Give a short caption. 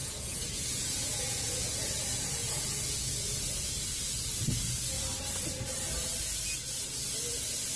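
Inside a Hyundai Grand i10's cabin.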